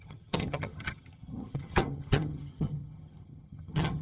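Pickup truck door being opened and shut: a sharp clunk about half a second in, several knocks and thumps, and another loud clunk about three and a half seconds in.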